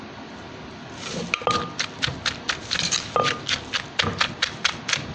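Wooden pestle pounding cherry tomatoes with garlic and chillies in a mortar, crushing them for Thai papaya salad (som tam) dressing. The pounding starts about one and a half seconds in, at about four strikes a second.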